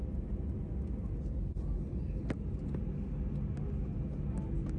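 Steady low rumble of a vehicle in motion, heard from inside, with a few faint clicks and ticks in the second half.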